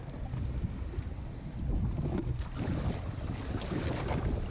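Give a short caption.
Wind buffeting the microphone over choppy open sea, with waves splashing against the stern of a small boat.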